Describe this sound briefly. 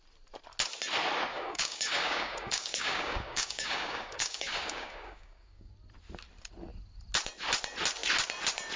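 Suppressed 5.56 AR pistol with an 8-inch barrel and a Wolfpack Armory Disruptor 556K suppressor firing, the can run on a barrel shorter than its rated minimum.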